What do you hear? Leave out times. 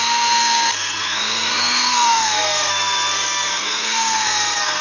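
Handheld rotary tool with a small wire brush wheel running against zinc diecast toy-car parts.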